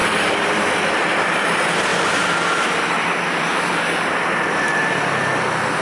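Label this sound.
vehicle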